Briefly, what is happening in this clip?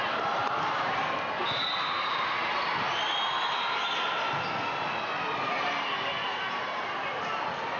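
Indoor volleyball hall din: many overlapping voices from players and spectators, volleyballs being hit and bouncing on the hard court, and short high squeaks of shoes on the floor scattered throughout.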